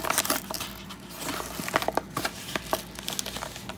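Yellow padded paper envelope crinkling and rustling in the hands as it is opened and a wrapped pack of cards is slid out, with irregular crackles that are thickest in the first second.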